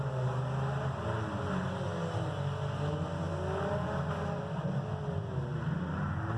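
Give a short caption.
Engines of several demolition derby cars revving up and down as they drive and ram each other on a dirt track: a loud, continuous rumble with pitch rising and falling again and again.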